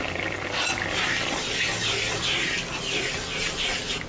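A spatula stirring and scraping through curry gravy in a pan, in repeated short strokes, with one sharp knock against the pan about a second in.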